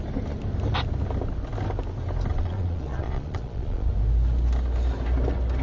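Lifted Jeep Wrangler on 40-inch mud-terrain tyres crawling over a rocky trail: a steady low engine and drivetrain rumble that gets louder about four seconds in, with a few light knocks as the tyres go over rocks.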